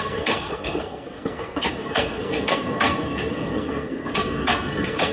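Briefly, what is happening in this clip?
Passenger coaches of an Indian Railways express rolling past at speed, their wheels going clickety-clack over the rail joints. Sharp clacks come in quick twos and threes over a steady rumble.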